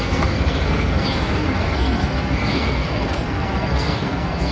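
Footsteps on stone paving at a walking pace, a faint tick about every two-thirds of a second, over a low steady rumble.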